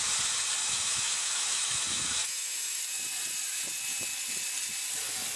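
Electric drill running in a drill-press stand with a sanding disc in its chuck, sanding a board pressed against the spinning disc. The loud, steady grinding starts abruptly.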